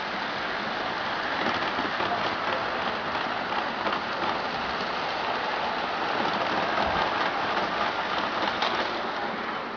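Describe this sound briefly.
Model freight train running on a layout's track.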